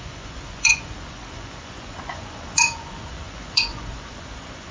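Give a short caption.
Flying pendulum clock running.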